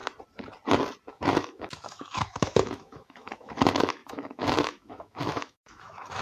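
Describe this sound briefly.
Close-up crunching and chewing of mouthfuls of frozen crushed ice: many rapid, irregular crisp crunches.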